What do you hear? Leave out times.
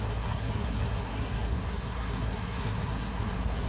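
Komatsu PC490HRD-10 high reach demolition excavator's diesel engine idling steadily.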